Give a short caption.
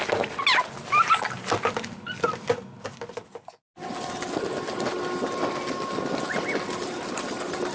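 A nylon snowsuit rustling and crinkling as a toddler is dressed in it.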